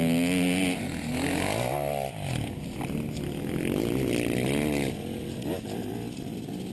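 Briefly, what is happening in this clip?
Enduro dirt bike's engine revving hard, its pitch repeatedly rising and falling with throttle and gear changes as it races along the special test.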